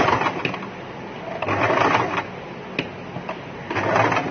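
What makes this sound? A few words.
sewing machine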